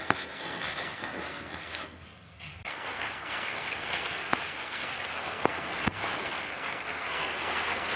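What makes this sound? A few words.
firecrackers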